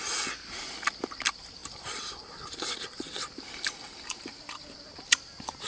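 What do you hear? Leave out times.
A person eating a soft omelette with wet open-mouthed chewing, lip smacks and sharp clicks, with short breaths through the nose between bites.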